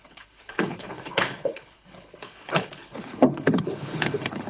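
Irregular clicks, knocks and rustling of a door being handled and someone moving about, ending with a car door opening as a person reaches into a car.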